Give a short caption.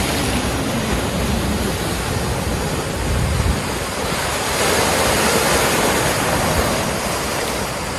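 Ocean surf breaking and washing over black lava rocks and the concrete armour blocks of a breakwater. It comes in several swells.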